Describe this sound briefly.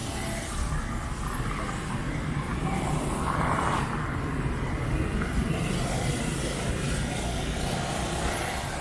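Road traffic on a town street.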